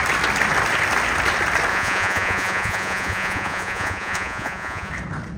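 Audience applauding, loudest at first and dying away near the end.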